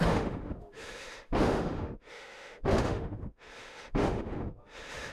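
A person panting hard close to the microphone: about five heavy breaths, one every second and a bit, each a sudden puff that trails off. It is the sound of someone out of breath from hard physical effort.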